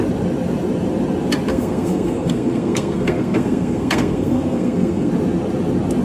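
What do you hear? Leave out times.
A steady low drone of shop background noise, with a few sharp metal clicks and clinks.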